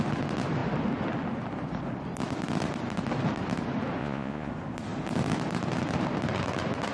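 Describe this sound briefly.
A large fireworks display going off continuously: a dense crackle of many small bursts packed with sharp bangs, swelling and easing in waves without a break.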